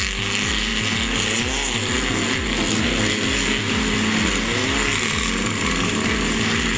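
Air-cooled Volkswagen Beetle race car engines revving, pitch rising and falling as the cars slide around a dirt track. A steady low rhythmic pulse runs underneath throughout.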